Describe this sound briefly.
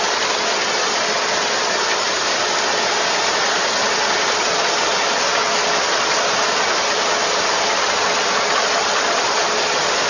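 Kubota ER470 four-row combine harvester running steadily, its engine and machinery giving a loud, even noise with a faint steady hum.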